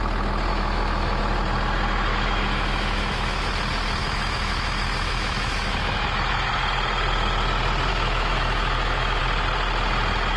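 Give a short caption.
2000 Freightliner FL70 truck's diesel engine idling steadily.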